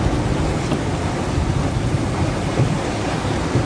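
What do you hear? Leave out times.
Steady rush of wind and sea aboard a sailing yacht under way, with wind buffeting the microphone in a low, uneven rumble.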